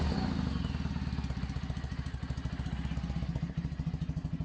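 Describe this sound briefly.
Kawasaki W800's air-cooled parallel-twin engine idling through stainless headers and reverse-cone megaphone slip-on mufflers with no baffles fitted.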